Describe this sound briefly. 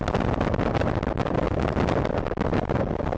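Steady wind rush buffeting the microphone of a camera mounted on an electric racing motorcycle at speed, with no engine note.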